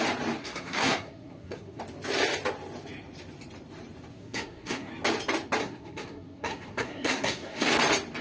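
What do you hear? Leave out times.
Irregular metallic clinks and knocks of a screwdriver and screws against metal parts, with several louder clatters.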